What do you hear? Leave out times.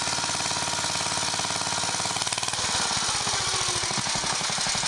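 1947 Clifford Mk1 two-wheel tractor's J.A.P. engine running while the tractor pulls a plough.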